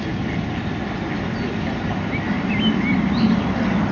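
Lakeside outdoor ambience: a steady low rumble with a few short bird chirps over it from about halfway through.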